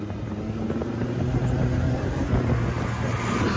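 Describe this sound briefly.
Engine of a turbocharged Can-Am Maverick X3 side-by-side running under throttle while driving on sand, its pitch rising and falling.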